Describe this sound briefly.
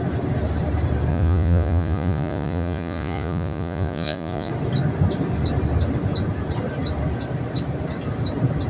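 Steady engine and road rumble inside a moving vehicle's cabin.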